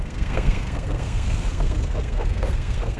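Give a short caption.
Wind buffeting the microphone, with a steady low rumble and scattered small clicks and rattles from rolling along a concrete sidewalk on a bicycle.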